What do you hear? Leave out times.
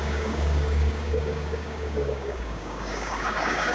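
West Midlands Railway diesel multiple unit moving along the platform and away: a low engine and wheel rumble that fades steadily as the train draws off.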